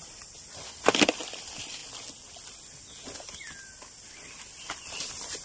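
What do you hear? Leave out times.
Boots stepping and crunching on dry leaf litter.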